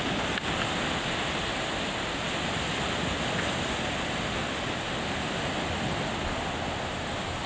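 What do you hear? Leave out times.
Rough, wind-driven lake waves churning and breaking in a steady rushing wash.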